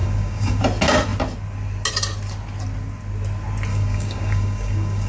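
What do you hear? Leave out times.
Wire whisk clinking and scraping against a terracotta baking dish as penne is stirred, over a steady low hum.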